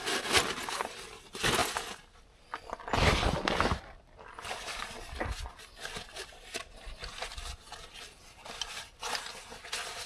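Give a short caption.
Nylon stuff sack rustling as a folding camp chair is unpacked.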